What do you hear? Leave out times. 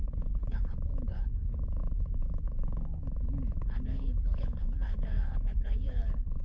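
Steady low rumble of a car driving, heard from inside the cabin.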